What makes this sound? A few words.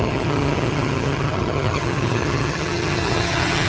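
truck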